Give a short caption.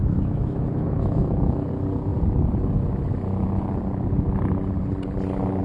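A steady, low motor drone.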